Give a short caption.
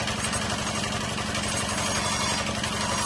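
Wood lathe running with a steady motor hum while a hand-held chisel cuts into the spinning wooden spindle, adding a rough scraping over the hum.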